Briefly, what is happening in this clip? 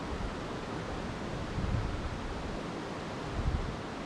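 Steady wind noise in a bare forest.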